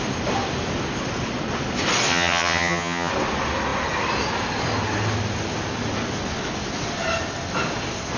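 Container freight train rolling past close by: a steady rumble and clatter of wagon wheels on the rails, with brief squeals from the wheels a couple of times.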